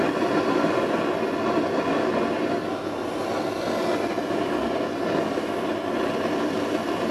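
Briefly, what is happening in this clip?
Handheld gas blowtorch burning with a steady hiss as its flame heats a stainless steel seam for soft soldering.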